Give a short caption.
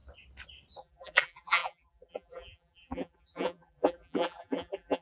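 Close-miked eating sounds from a man eating masala-fried boiled eggs and rice by hand.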